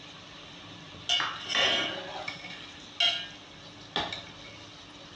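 Stainless-steel slotted spoon clinking against a steel cooking pot while stirring yogurt into chicken pieces: four sharp metallic clinks, each with a brief ring.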